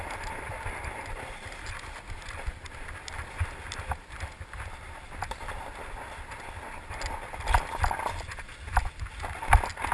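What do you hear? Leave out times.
Fat-tire mountain bike riding on a snowy trail: tyres rolling over snow with the bike rattling and knocking over bumps.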